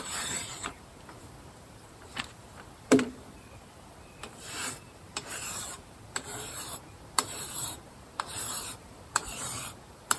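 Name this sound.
hand tool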